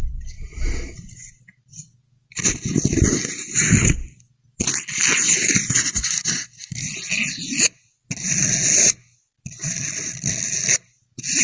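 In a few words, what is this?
scraping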